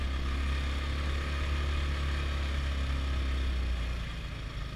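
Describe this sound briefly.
Adly Hurricane 320 quad's engine running while riding, at a mostly steady pace. Its note rises and falls a few times with the throttle.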